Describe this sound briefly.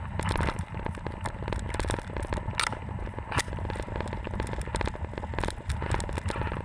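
Hok skis gliding and crunching through deep fresh snow, with irregular sharp cracks and crackles of snow-laden branches brushing past.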